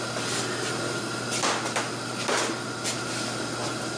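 Kitchen background: a steady low hum, with three light knocks or clicks between about one and a half and two and a half seconds in.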